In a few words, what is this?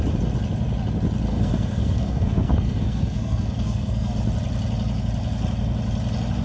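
race car engine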